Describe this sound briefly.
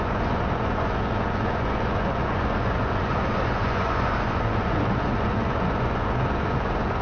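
Cabin noise of a Hino Poncho small diesel bus under way.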